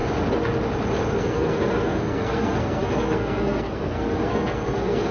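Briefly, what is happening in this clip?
Wire nail making machine running: a steady mechanical clatter over a hum.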